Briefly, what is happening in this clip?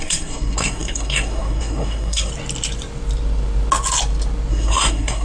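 Eating sounds: chewing.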